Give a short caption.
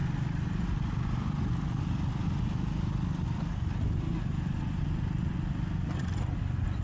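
Motorcycle engine running steadily on the move, with low road rumble.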